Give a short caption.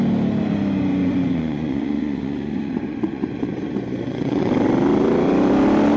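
Aprilia motorcycle engine heard from onboard.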